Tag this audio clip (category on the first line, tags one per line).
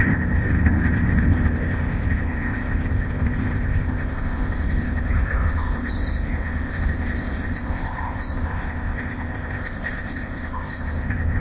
Soundscapes > Nature
artistic-intervention
field-recording
phenological-recording
sound-installation
weather-data